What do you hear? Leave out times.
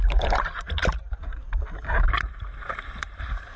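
Pool water sloshing and splashing against a waterproof camera housing held at the surface, with knocks, bumps and a heavy rumble as it moves in and out of the water.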